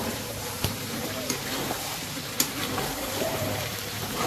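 Chicken and spice masala cooking in a pan with a steady low sizzle, broken by a few light clicks of utensil on pan.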